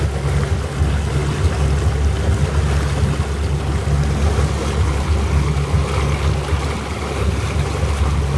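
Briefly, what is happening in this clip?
A motor cruiser under way: the engine running as a steady low drone under the rush of the churning wake and wind buffeting the microphone.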